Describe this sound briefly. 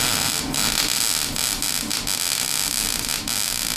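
Electric arc welding a tack weld on steel.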